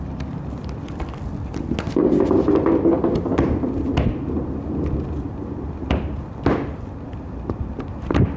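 A rattling clatter about two seconds in, then five sharp knocks spaced about half a second to two seconds apart.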